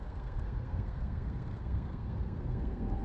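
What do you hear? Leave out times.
Steady low rumble of wind buffeting the camera microphone, over a faint hiss of creek water.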